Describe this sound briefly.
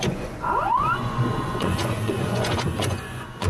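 A small motor whirring over a low hum.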